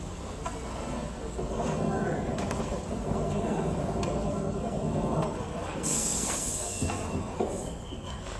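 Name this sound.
construction machinery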